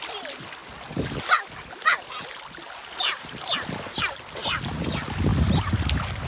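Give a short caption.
Shallow seawater splashing as a child wades and kicks in it: a run of separate splashes.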